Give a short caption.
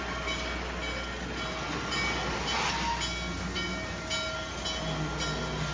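Norfolk & Western J Class 611 steam locomotive standing at the platform, with a steady low rumble and a faint steady whine, broken by a few short, sharp noises.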